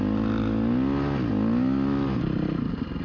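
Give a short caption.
Dirt bike engine running and revving: its pitch holds steady, dips.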